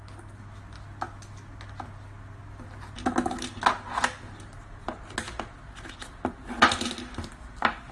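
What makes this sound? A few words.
clicking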